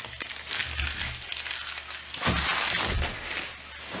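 Trading-card pack wrappers crinkling and tearing as packs are handled and opened, loudest a little past the middle.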